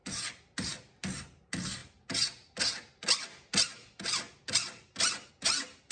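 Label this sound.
metal file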